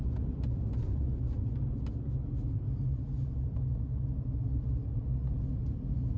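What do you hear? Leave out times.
2008 Dodge Dakota V8 pickup driving on a snow-covered road, heard from inside the cab: steady low engine and tyre rumble.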